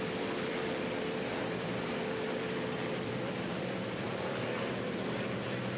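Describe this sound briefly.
Boat engines running steadily with water and wind noise.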